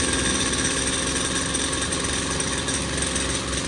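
Backpack brush cutter's small petrol engine running steadily at idle with the cutting head turning, although it should stay still without throttle: a fault to be traced to a snagging throttle cable, an idle speed set too high, or the clutch.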